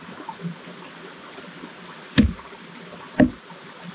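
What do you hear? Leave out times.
Steady wash of running water, with six sharp knocks or cracks standing out above it.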